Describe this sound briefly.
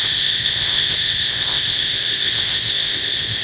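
Insect chorus: a steady high-pitched drone of crickets or similar insects that holds unchanged throughout.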